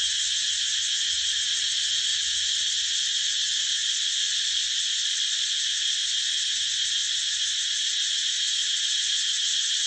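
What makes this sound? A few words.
insects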